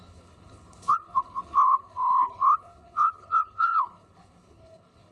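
A short whistled tune of about nine clear notes with small slides in pitch, starting about a second in and lasting about three seconds.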